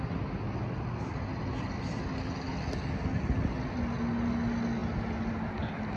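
Steady low outdoor rumble of distant road traffic and wind on the microphone, with a faint steady hum underneath.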